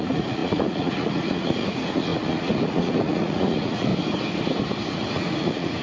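Boeing 747-400 freighter's turbines running during pushback: a steady whine over a continuous rumble.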